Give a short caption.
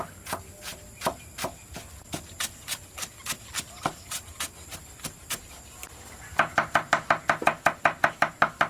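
Knife chopping food on a cutting board.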